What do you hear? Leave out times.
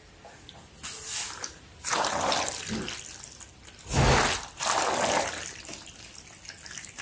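Wooden spoon stirring and folding sauced pasta and shredded cheese in a pot: faint, irregular wet mixing strokes with short pauses and a few sharper knocks of the spoon.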